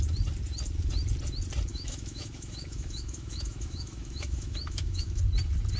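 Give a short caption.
Wind rumbling on the microphone.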